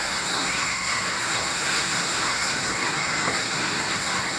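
New York City Subway R62-series train rolling along the platform of an underground station, with a steady rumble and hiss of its wheels on the rails.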